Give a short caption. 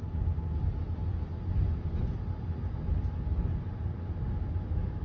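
Wolmi Sea Train monorail car running along its elevated track, heard from inside the car: a steady low rumble with a faint steady whine above it.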